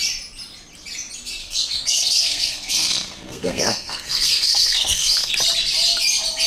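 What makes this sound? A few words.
birds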